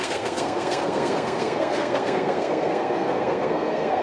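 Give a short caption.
Steam train hauled by the Bulleid Battle of Britain class light Pacific 34067 Tangmere passing at speed.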